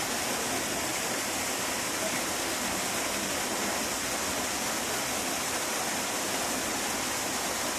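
Steady, even rushing of running water.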